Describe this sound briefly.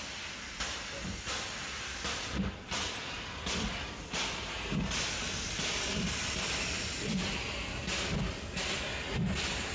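Steam locomotive working slowly.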